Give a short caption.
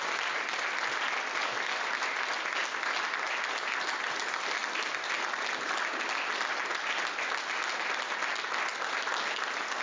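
Audience applauding steadily.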